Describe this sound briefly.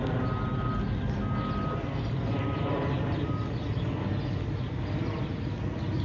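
Garbage truck's engine running, louder in the first part.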